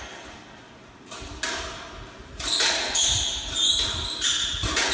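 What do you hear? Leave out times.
Squash doubles rally: the ball knocking off racquets and the court walls at irregular intervals, with short squeaks of shoes on the wooden court floor, heard through a television's speaker.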